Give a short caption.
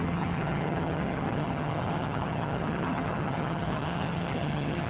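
Dash 8 turboprop taxiing with both engines running: a steady low propeller hum over a wide rush of turbine and propeller noise.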